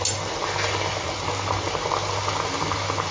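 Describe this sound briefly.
Besan (gram flour) pakora batter frying in hot oil in a kadhai.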